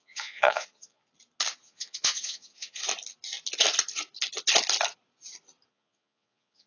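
Foil wrapper of a Pokémon TCG booster pack crinkling and tearing as it is opened, a run of crackly rustles over about five seconds.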